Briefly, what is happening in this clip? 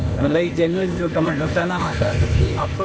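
Men's voices talking over the low, steady hum of a motor vehicle engine running close by.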